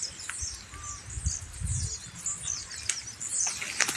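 Small birds chirping over and over in high, quick, falling notes, faint against a low rumble of wind or handling noise on the microphone, with a few light clicks near the end.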